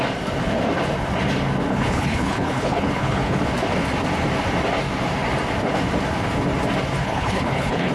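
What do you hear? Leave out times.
Toyo Rapid Railway 2000 series electric train running at speed, heard from inside the cab.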